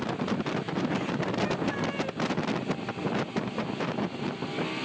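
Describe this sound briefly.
Mercury 125 outboard motor on a Mako 171 powerboat throttling up.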